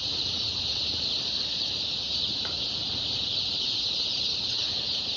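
A dense, steady chorus of peeping from thousands of two- to three-day-old layer chicks.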